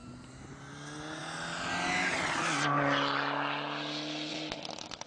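Rally car engine at high revs approaching and passing close by at speed, growing louder to a peak about two to three seconds in, with its pitch dropping sharply as it goes past. The lower engine note then cuts off suddenly near the end and gives way to a rapid crackling.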